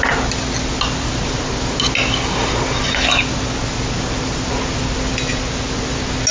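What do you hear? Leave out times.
Fork and knife clinking and scraping faintly against a plate while cutting into a stuffed bell pepper: a few scattered light clinks.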